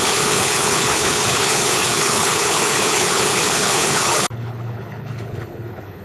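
Tall fountain jets falling back into the basin, a loud steady rush of water that cuts off suddenly about two-thirds of the way through. It gives way to a much quieter, steady low hum.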